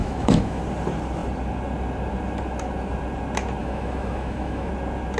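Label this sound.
touchpad clicks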